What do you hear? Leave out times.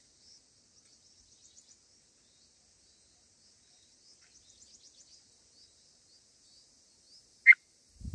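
Bulbul nestlings (red-vented bulbul) giving thin, high begging chirps in quick runs while the parent feeds them.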